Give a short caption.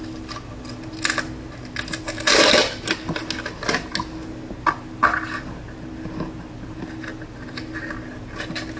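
Hard plastic blind-pack capsule being handled and pulled open by hand: scattered small clicks and plastic crackles.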